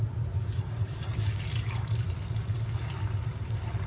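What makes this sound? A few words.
water tap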